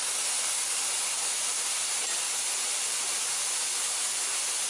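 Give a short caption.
Steady hiss of an industrial dough-handling machine running, its red roller conveyor turning.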